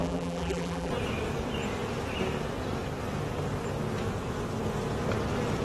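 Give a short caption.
Honeybees buzzing around an open hive: a faint, steady, even hum from a calm colony.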